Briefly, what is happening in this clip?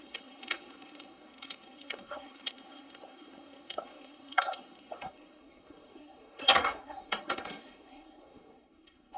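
Scattered clinks and knocks of a frying pan and utensils on a Coleman two-burner propane camp stove, over a steady low hiss from the lit burners.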